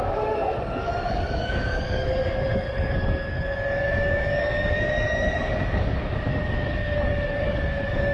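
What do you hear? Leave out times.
Ather 450X electric scooter's motor whining as it rides at around 50 km/h.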